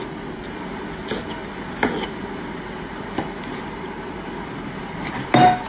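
Kitchen knife cutting tomatoes on a wooden cutting board: a few soft knocks of the blade against the board, then one sharp knock near the end.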